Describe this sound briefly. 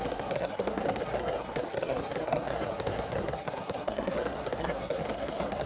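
Consumer fireworks (category 2 and T2 single shots) going off in rapid succession.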